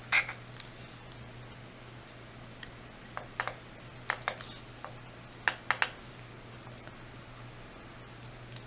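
Scattered light clicks and taps from a craft knife trimming polymer clay veneer on patty paper over a ceramic tile, with hands pressing the clay, over a steady low hum.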